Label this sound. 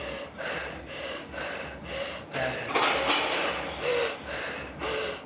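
breathing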